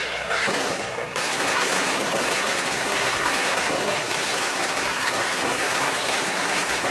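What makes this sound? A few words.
firecrackers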